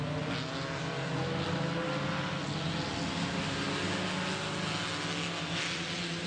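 Engines of several front-wheel-drive Ecostock dirt-track race cars running hard together as the pack races around the oval, several engine notes overlapping and drifting slightly in pitch.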